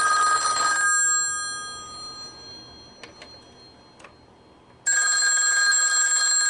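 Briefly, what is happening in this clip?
Western Electric rotary dial desk telephone's dual-gong bell ringer ringing on an incoming call, set to loud.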